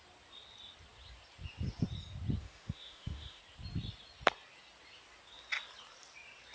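Small songbirds calling in short high chirps that repeat every half second or so. From about one and a half seconds in come low rumbling thumps, with a sharp click near the middle.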